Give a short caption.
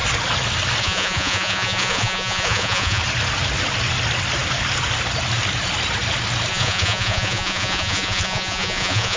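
Shallow stone-walled stream running over rocks and a small drop, an even, steady rush of water, with a steady low rumble underneath.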